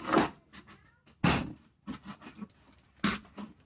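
A few sharp knocks and clunks of hand-handling at a workbench vice, about a second or two apart, with quieter scuffing between them: a brake disc in its plastic bag and a piece of timber being moved about.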